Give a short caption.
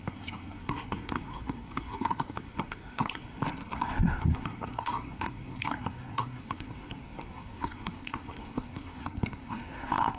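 Irregular small clicks, taps and plastic rattles as a power-supply circuit board and its wires are worked loose inside the plastic case of a portable jump-starter power pack.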